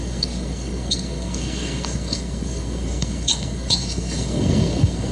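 Felt-tip marker squeaking faintly on a whiteboard in a few short, high strokes while drawing, the loudest two close together about three and a half seconds in.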